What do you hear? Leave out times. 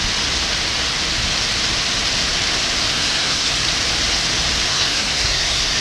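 Heavy rain pouring steadily onto pavement and parked cars in a strong storm.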